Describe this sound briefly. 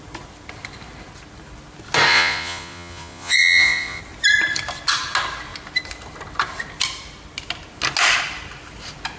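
Scattered clinks and knocks of hand tools and bolts against an aluminium motorcycle footpeg bracket as it is refitted.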